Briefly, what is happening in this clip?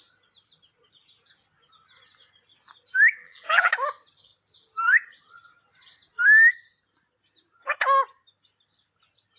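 Alexandrine parakeet calling.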